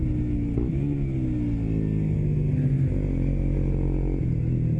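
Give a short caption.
Suzuki GSX-R125's single-cylinder engine running through an aftermarket muffler, heard from the bike while riding: the engine note drops and picks up again with throttle and gear changes.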